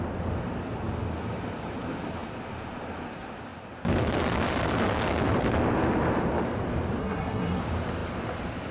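Explosive demolition of two high-rise tower blocks. The rumble of the first tower's collapse fades over about four seconds. Then, suddenly, a rapid crackle of demolition charges fires in quick succession as the second tower is blown, followed by the long rumble of its collapse, slowly dying away.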